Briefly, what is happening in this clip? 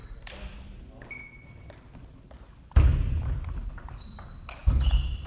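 Table tennis rallies: the ball clicking sharply off bats and table, some hits with a short high ping, and loud low thuds from the players' footwork on the wooden hall floor.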